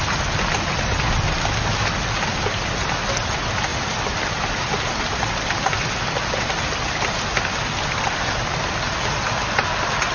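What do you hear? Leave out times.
Light, gentle rain falling steadily.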